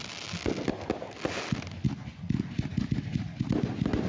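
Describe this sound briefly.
Consumer aerial fireworks launching from ground tubes and bursting overhead, with rapid crackling pops and bouts of hissing throughout.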